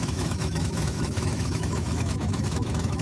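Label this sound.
car engine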